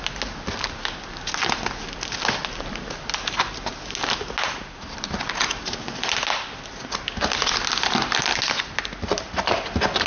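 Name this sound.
album pages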